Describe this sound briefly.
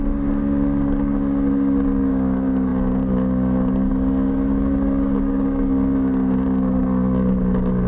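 FPV quadcopter's motors and propellers whining steadily.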